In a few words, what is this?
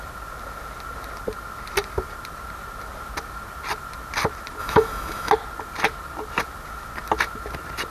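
hatchet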